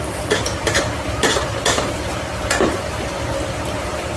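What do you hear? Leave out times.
Metal spoon stirring sautéing vegetables in an aluminium pot, clinking sharply against the pot several times over a steady low sizzle of the frying.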